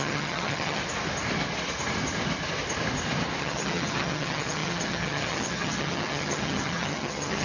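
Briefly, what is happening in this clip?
Electric commuter train passing close by, its wheels clacking in a steady rhythm over the rail joints.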